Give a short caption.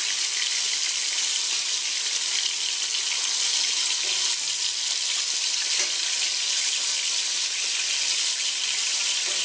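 Flour-dredged chicken pieces flash-frying in hot lard in a stainless steel pot: a loud, steady sizzle.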